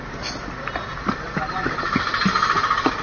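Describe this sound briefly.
Plastic paint tubs and lids being handled on a stone countertop.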